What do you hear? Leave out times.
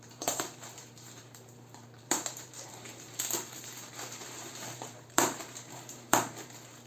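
A tightly packed shipping parcel being torn and crumpled open by hand.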